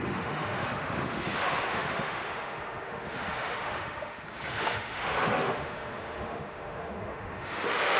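Small waves breaking and washing up a beach, swelling and fading every second or two, with the loudest wave near the end.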